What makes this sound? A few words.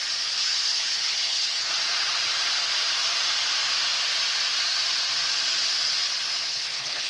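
steam locomotive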